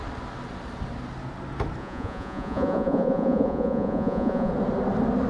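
Engine drone, steady and humming, getting louder about two and a half seconds in, with a single sharp click just before.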